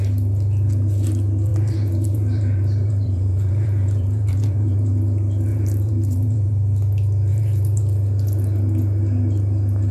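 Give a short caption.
Hands working raw chicken pieces and potato wedges in a glass baking dish, with faint wet squishes and small clicks, over a steady low hum.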